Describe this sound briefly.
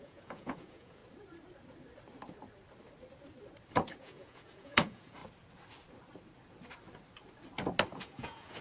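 Hands working at plastic water pipes and fittings: scattered sharp clicks and knocks.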